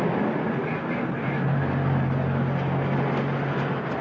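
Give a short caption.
A few sharp knocks.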